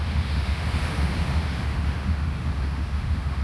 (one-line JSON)
{"title": "Staten Island", "date": "2012-01-12 14:38:00", "description": "waves on stony shore. passing pilot boat", "latitude": "40.61", "longitude": "-74.06", "altitude": "3", "timezone": "America/New_York"}